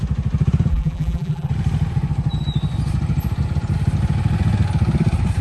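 Motorcycle engine running at low speed, a rapid, even low pulsing.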